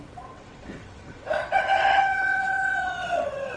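A rooster crowing once: one long call that begins about a second in, holds a steady pitch, then drops away at the end.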